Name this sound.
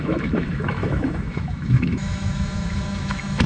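boat motor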